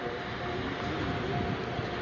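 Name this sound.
engine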